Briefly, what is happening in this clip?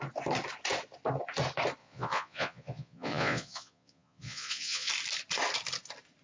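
A sealed box of hockey trading cards and its foil packs being opened by hand: irregular tearing, crinkling and rustling of wrapper and pack foil as the packs are pulled out and ripped open.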